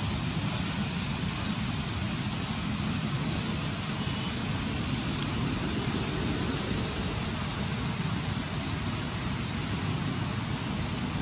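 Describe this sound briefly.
Steady outdoor background noise: a low, fluctuating rumble with a continuous high-pitched drone above it.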